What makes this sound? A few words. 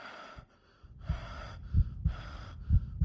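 breathing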